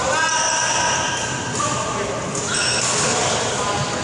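Badminton practice echoing in a large sports hall: a voice is heard about half a second in, and a sharp racket hit on a shuttlecock sounds about three seconds in.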